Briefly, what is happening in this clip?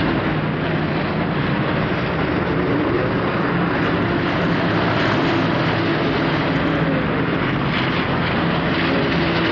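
A field of IMCA Sport Modified race cars, their V8 engines running at part throttle as the cars circle a dirt oval under caution, making a steady blend of exhaust notes.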